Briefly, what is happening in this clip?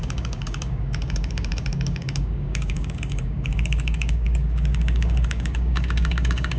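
Typing on a 40% mechanical keyboard with stock, unlubed Gateron Yellow linear switches and PBT keycaps in an acrylic case.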